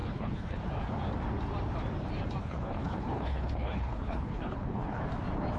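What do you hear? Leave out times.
Busy downtown street ambience: steady motor traffic with passers-by talking.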